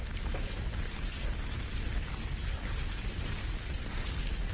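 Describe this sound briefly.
Mountain-bike tyres rolling over dry fallen leaves on a forest trail.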